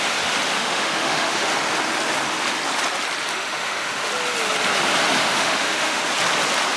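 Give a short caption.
Small sea waves washing and breaking over a rocky shoreline, a steady wash of surf.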